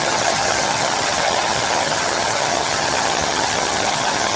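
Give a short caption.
Waterfall cascading over stepped rock ledges, a steady rushing of falling water.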